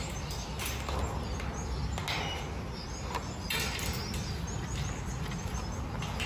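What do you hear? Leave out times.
Blue-and-gold macaw clambering on its wire cage: scattered clicks and scrapes on the wire and a few short, harsh calls, over a steady low rumble.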